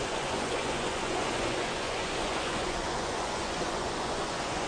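Steady rushing noise of water running through a recirculating fish-tank system, with no distinct splashes or knocks.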